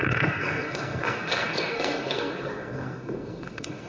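A quick burst of sharp clicks and knocks at the start, then faint room noise in a large hall, with two light clicks near the end.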